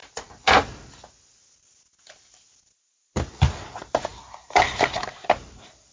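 AirPods paperboard packaging being handled: one sharp thunk about half a second in, then a run of knocks and scrapes as the box and its inner tray are moved, the loudest near the end.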